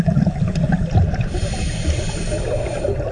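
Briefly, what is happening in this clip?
Underwater sound of a scuba diver breathing through a regulator.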